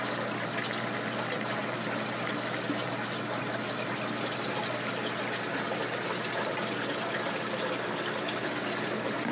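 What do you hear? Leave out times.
Water trickling and pouring steadily in an aquaponics system, over a low steady hum.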